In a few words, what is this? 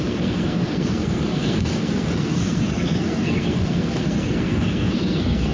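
birds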